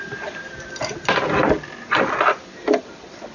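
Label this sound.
sewing machine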